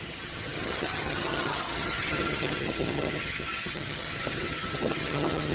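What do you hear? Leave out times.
Thunderstorm wind buffeting the microphone in a steady rush, mixed with traffic passing on a wet highway.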